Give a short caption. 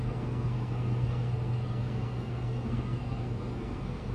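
Steady low hum inside a Kawasaki Nippon Sharyo C751B metro car standing at a platform with its doors open.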